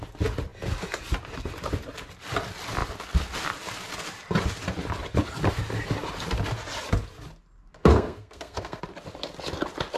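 Cardboard shipping box being opened and handled: the flaps pulled back, cardboard and packing rustling and scraping, with frequent light knocks. About three-quarters of the way through the sound drops out briefly, followed by one loud thud.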